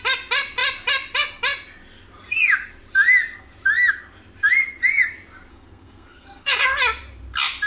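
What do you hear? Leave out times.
Indian ringneck parakeet calling.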